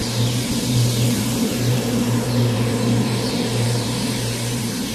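A microphone noise recording run through delay, reverb and a grain delay with its feedback turned up in Ableton Live, making a washy ambient texture. A steady low drone sits under an airy hiss, with faint falling sweeps in the highs.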